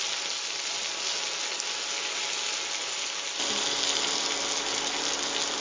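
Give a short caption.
Vegetables and soy sauce sizzling in a hot oiled frying pan, a steady crackling hiss with a faint steady hum underneath.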